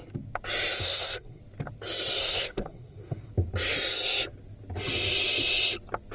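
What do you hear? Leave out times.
Barn owl nestlings screaming.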